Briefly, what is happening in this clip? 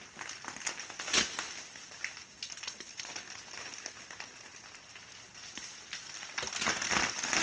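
Ice breaking off thawing, ice-coated tree branches and falling onto crusted snow: a constant crackling patter of small pieces.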